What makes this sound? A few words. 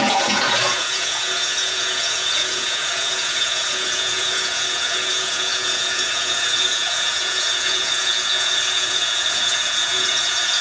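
toilet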